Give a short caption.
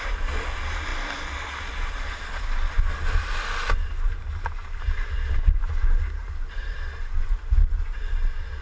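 Steady low rumble and rustling of handling noise on a firefighter's helmet-mounted camera moving through a burning building.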